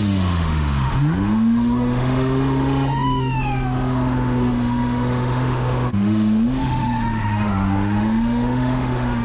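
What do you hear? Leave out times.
Toyota AE86 Trueno's engine held high in the revs while drifting, its pitch swinging up and down.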